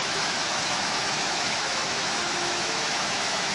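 Large fountain's water jets and tiered cascades rushing and splashing: a steady, even hiss of falling water.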